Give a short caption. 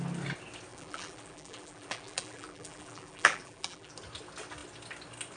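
Sweet and spicy sauce with vegetables simmering in a metal wok with a faint steady sizzle, while a ladle stirs it, knocking and scraping against the pan now and then.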